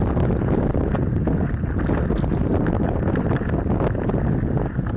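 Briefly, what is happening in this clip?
Wind buffeting the microphone and the rattle of a mountain bike riding fast down a rough dirt track, with many small clicks and knocks.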